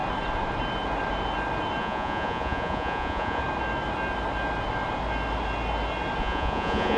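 Approaching diesel-electric locomotives (an N class and an A class) rumbling steadily. A rapidly repeating high ringing tone sounds over the rumble, and the engine note grows louder near the end as the train nears.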